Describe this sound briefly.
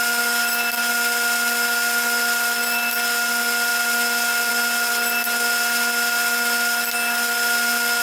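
Table saw running with a steady whine and a few faint clicks.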